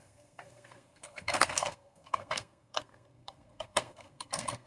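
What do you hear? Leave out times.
Irregular clicks and light rattles of hard plastic parts being handled and worked on, a toy's plastic housing knocking and snapping under the hands.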